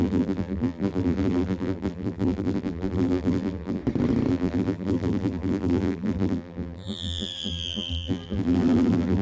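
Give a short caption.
Fireworks display.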